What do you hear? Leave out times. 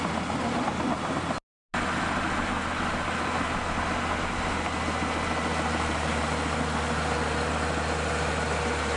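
Diesel engine of heavy earth-moving equipment running.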